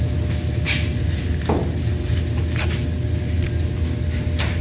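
A steady low machine hum. Over it come a few short scraping strokes of a knife skinning and slicing a gray mullet fillet on a plastic cutting board.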